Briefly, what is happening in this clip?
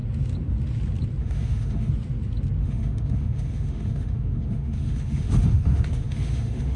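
Low, steady rumble of a car driving in heavy rain, heard from inside the cabin.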